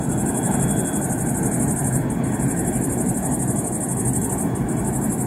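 Insects in the summer grass chirring steadily in a high-pitched buzz, over a faint low rumble.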